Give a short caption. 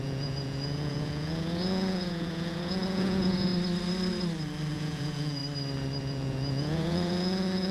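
A mini tricopter's three electric motors and propellers, heard from the camera on board, whining steadily with a rushing of air, the pitch rising and falling with the throttle.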